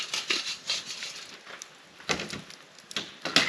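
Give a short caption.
A metal grill grate set down and shifted on the rocks of a stone campfire ring: sharp knocks and rustling scrapes.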